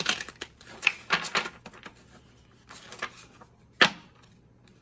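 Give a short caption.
A tarot deck being handled and shuffled.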